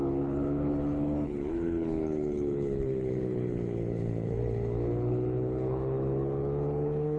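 Race motorcycle engine heard from the bike itself, running hard with a steady rush of wind and tyre noise. About a second and a half in the engine pitch jumps briefly, then sinks slowly as the bike slows into a bend. It changes again about halfway and then climbs steadily as the bike accelerates out.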